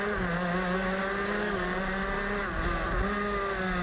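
Honda two-stroke shifter kart engine heard on board, running hard at racing pace. Its pitch holds fairly steady, with brief dips a few times as the throttle comes off for corners.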